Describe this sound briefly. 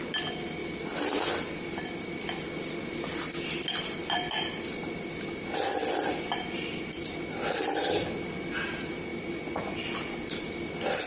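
A glass bowl clinking and tapping, some knocks ringing briefly, mixed with several short slurps as milk is drunk straight from the bowl's rim.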